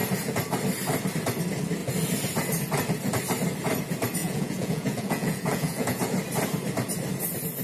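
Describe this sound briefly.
Passenger coaches of the Swarna Jayanti SF Express rolling slowly past, their wheels clattering over the rail joints above a steady rumble.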